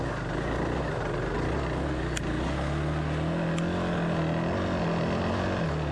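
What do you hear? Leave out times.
Dirt bike engine running under varying throttle, its pitch wavering up and down.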